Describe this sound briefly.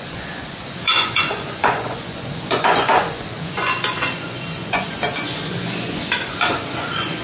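Idli pieces deep-frying in hot oil in a kadhai, with a steady sizzle.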